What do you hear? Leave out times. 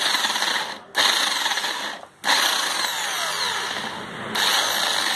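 Handheld electric drill spinning a coarse emery porting bit against the cast exhaust port of a Bajaj Discover 135 cylinder head, grinding the rough casting smooth.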